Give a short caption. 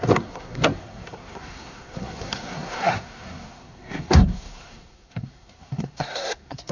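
Driver's door of a Subaru Legacy B4 sedan being opened and someone climbing into the seat.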